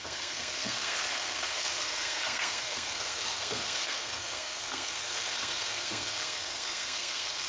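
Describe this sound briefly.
Chicken pieces sizzling as they fry in hot oil in a pan, stirred with a utensil that clicks and scrapes against the pan now and then.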